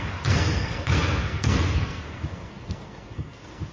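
A basketball bounced repeatedly on the hardwood court, about one bounce every two-thirds of a second for the first two seconds, each echoing around the near-empty arena, then a few fainter thuds.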